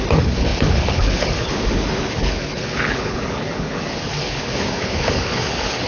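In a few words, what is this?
pouring vermiculite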